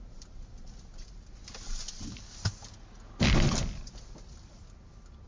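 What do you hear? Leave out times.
Car collision.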